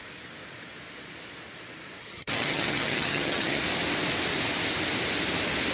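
Steady rushing of a waterfall, with no distinct pitch or beat; it jumps abruptly louder about two and a half seconds in and then holds steady.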